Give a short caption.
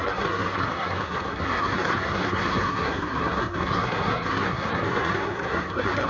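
Kawasaki Versys 650's parallel-twin engine running steadily at highway cruising speed, with wind rushing over the bike-mounted microphone.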